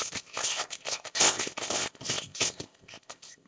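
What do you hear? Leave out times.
Foil wrapper of a Bowman Chrome baseball card pack crinkling and tearing as it is ripped open by hand.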